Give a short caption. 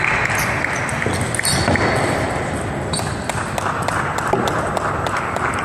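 Table tennis ball being struck by bats and bouncing on the table in rallies: a long run of short, sharp knocks, some with a brief high ping, in a large sports hall over steady background noise.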